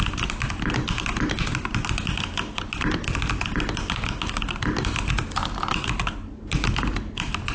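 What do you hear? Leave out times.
Fast typing on mechanical keyboards.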